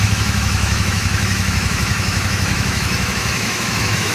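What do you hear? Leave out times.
Motorcycle engine running steadily at low road speed, heard from on the bike.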